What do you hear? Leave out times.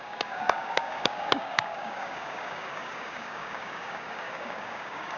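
Audience applauding.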